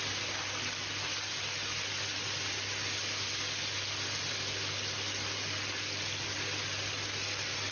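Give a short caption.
Chicken, onion, red pepper and bamboo shoots sizzling in a non-stick frying pan as they stir-fry, turned now and then with a spatula and fork.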